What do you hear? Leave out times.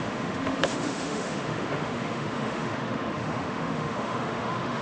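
Steady background noise of a street food stall.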